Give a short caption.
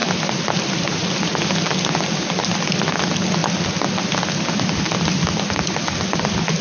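Light rain falling steadily on a wet paved path and surrounding leaves, an even patter dotted with many sharp little ticks.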